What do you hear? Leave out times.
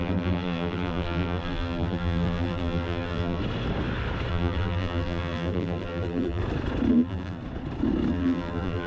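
Dirt bike engine run hard through an off-road course, the throttle repeatedly opened and eased so the engine note surges and drops.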